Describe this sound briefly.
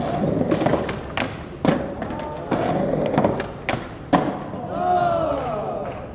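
Skateboard rolling on smooth stone and concrete, with repeated sharp pops, clacks and landings of the board as tricks are tried on a ledge.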